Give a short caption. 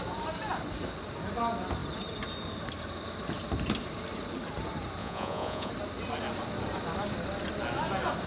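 Steady, high-pitched chorus of night insects, unbroken throughout.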